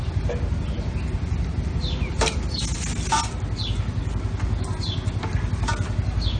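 Small knife peeling a cucumber: short scraping strokes every second or two, with one longer rasp about three seconds in, over a steady low rumble.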